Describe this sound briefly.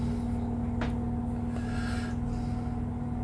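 Steady low hum, even and unchanging, like a motor or fan running in a small room. A few faint brief clicks and rustles come from hands handling a small plastic part.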